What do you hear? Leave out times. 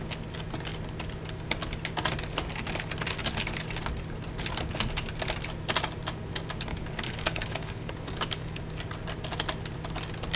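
Typing on a computer keyboard: a steady run of irregular key clicks.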